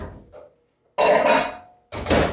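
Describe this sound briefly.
Microwave oven door opened and shut with a couple of sharp clunks, a few short keypad beeps.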